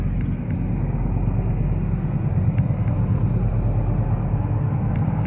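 Low, fluttering rumble on a handheld outdoor microphone at night, with insects chirping in a steady pulsing trill of about five pulses a second, and a few faint clicks.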